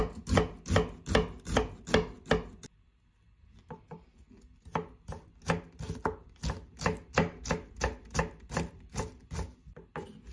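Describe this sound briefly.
Kitchen knife chopping vegetables on a wooden cutting board.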